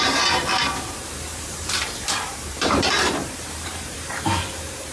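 Household clatter: a few separate knocks and clanks of things being handled and set down, two louder ones with a brief metallic ringing, the first at the very start and the second about three seconds in.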